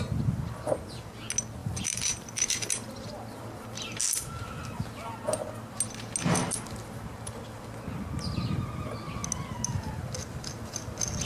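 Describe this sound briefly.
Steel nuts, washers and bolts clinking against each other and the wooden bench as they are picked up and fitted through a steel-sleeved bearing roller: a scatter of sharp metallic clicks.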